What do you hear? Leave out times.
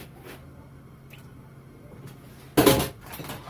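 Kitchenware clinking and knocking as a spoonful of butter goes into a pot of milk: a few light taps.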